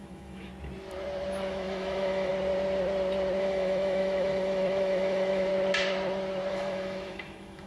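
A steady machine hum with two held tones fades in about a second in and dies away shortly before the end, with a single sharp click about six seconds in as the test-tube rack goes onto the incubator shelf.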